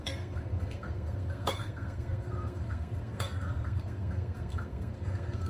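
Cutlery clinking against plates and bowls during a meal: three sharp clinks spread over a few seconds, over a steady low hum.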